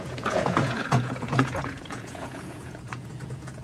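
Soft rustling and scattered light clicks of handling noise at a desk, busiest in the first two seconds and then thinning out.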